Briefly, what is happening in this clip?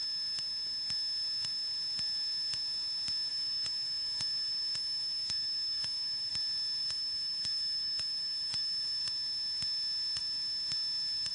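Steady high-pitched electrical whine made of several flat tones.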